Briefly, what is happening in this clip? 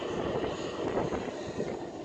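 Jet airliner engines.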